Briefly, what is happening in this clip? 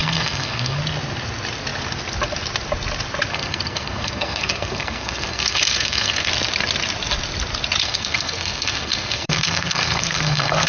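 An egg frying in oil in a pan over a wood fire.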